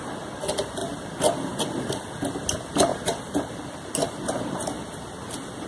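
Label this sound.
velcro brush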